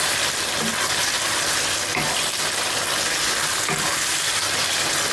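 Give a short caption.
Potato pieces frying in a spiced onion-tomato masala in a non-stick pan, sizzling steadily as a spoon stirs them.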